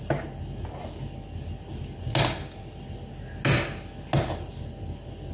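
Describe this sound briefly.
A metal fork clicking against a plate.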